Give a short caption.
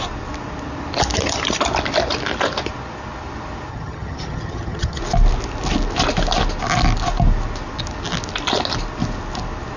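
Yellow Labrador retriever chewing soft food taken from a fork.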